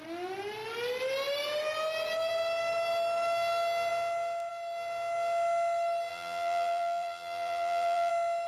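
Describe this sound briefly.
Outdoor warning siren winding up.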